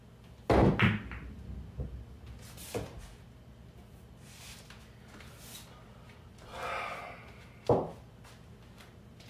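A pool cue strikes the cue ball about half a second in, the loudest sound, and billiard balls clack together and knock against the table's cushions over the next two seconds. A short rustle and one more sharp knock follow near the end.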